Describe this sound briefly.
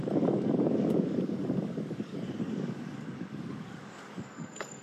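Wind buffeting the microphone of a phone carried on a moving bicycle.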